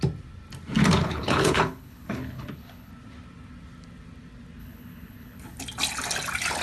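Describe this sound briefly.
1970s Concord/Cadette toilet flushing.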